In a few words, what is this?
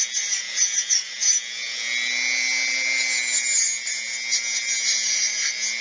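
rotary tool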